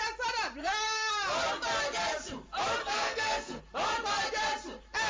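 A woman praying aloud in loud, shouted phrases, some drawn out into long held vowels.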